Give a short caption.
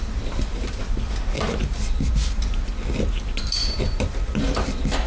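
A small flat chisel cutting into a carved woodblock by hand, pressed straight down into the wood: irregular light clicks and scrapes of the steel blade as wood is sliced away, over a steady low hum.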